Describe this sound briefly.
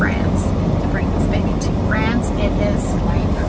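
Steady low rumble of vehicle cabin noise, with paper and a gift bag rustling as things are taken out.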